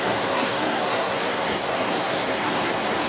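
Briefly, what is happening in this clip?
River water rushing and churning over rocks in small rapids and cascades, a steady, loud, even rush.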